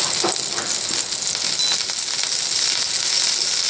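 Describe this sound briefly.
Butter sizzling in a hot frying pan as floured mackerel fillets are laid in to pan-fry: a steady high hiss, with a few light knocks.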